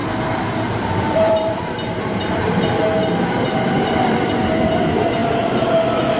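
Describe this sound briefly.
A twelve-car JR West 225/223-series electric train pulls into the platform and brakes. Its running noise is steady.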